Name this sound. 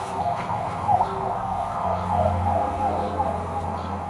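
siren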